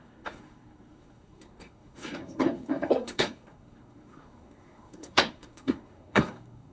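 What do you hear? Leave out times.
Cookware being handled on a backyard fire-pit grill.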